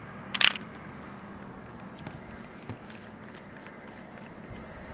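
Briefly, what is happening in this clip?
Plastic clicking and scraping as the sprayer head is unscrewed from a hose-end sprayer jug and a plastic baby-shampoo bottle is handled.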